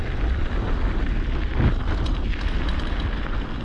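Wind buffeting the microphone over the rumble of a mountain bike rolling fast down a snowy trail, with a thump and a few rattling clicks from the bike about two seconds in.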